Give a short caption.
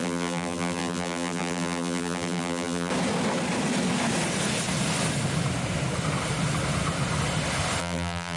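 Freight train's loaded flat wagons rolling past on curved track.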